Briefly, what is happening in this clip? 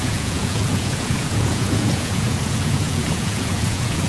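Heavy rain falling steadily, with low rolling thunder that swells and fades several times.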